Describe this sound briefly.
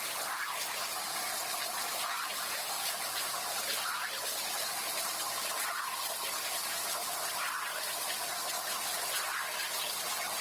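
Steady, loud rushing hiss from the CNC plasma cutting table just after a cut, with a faint steady tone.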